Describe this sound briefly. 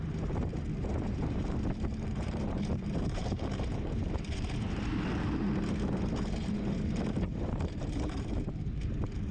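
Steady wind rush over the microphone and road noise from an electric scooter riding in city traffic, with the running engines of nearby cars. A faint low hum comes and goes beneath the noise.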